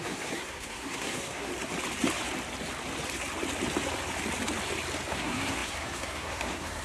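Shallow, fast stream rushing steadily over a concrete channel bed, with a few splashes from rubber boots wading through it.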